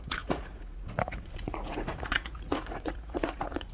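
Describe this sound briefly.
Close-up chewing and biting, with frequent wet mouth clicks and smacks, as a person eats sticky rice dumplings.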